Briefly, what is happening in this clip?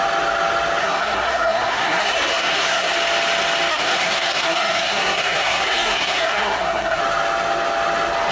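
Drill press running with a steady motor hum while its bit bores into a wooden cutting board.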